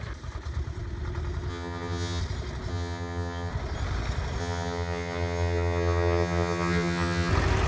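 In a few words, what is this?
tractor engine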